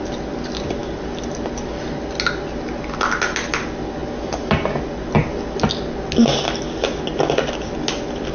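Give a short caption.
A child chewing candied strawberries: irregular crisp crunches and wet mouth clicks from the sugar-coated fruit.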